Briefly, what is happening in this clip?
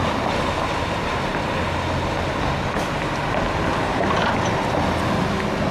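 Busy street traffic and a heavy diesel truck engine running, with scattered sharp clanks from the construction work.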